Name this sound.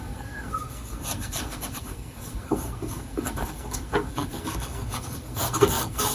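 paintbrush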